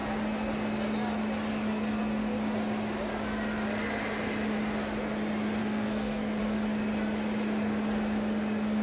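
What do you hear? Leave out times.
Shopping-mall ambience: a steady hum with a diffuse murmur of distant voices and footsteps.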